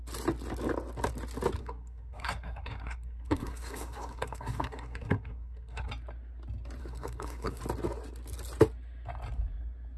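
Small plastic dolls and doll heads being set down and shuffled in a baking pan: clattering and rustling in bursts with sharp clicks and knocks. The handling thins out to a few single clicks near the end.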